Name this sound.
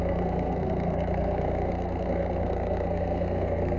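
tractor engine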